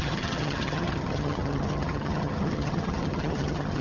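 Automatic tunnel car wash heard from inside the car's cabin: water spraying over the body and glass on top of the steady rumble of the wash machinery, loud and unbroken.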